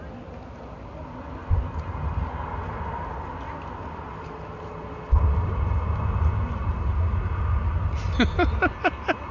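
Distant airshow pyrotechnics and jet truck: a low rumble with a thump about two seconds in, then a deep boom about five seconds in as a fireball goes up, followed by a heavy, sustained low rumble. A person laughs near the end.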